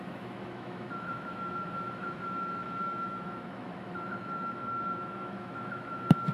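A football kicker's foot striking the ball on a field goal kick: one sharp thud about six seconds in. A steady high-pitched tone, broken briefly partway, runs under it from about a second in.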